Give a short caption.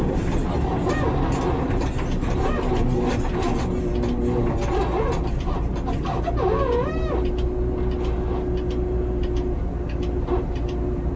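1980 Ford LN700 truck's 370 cubic-inch big-block Ford V8 running while the truck drives at low speed, heard from inside the cab.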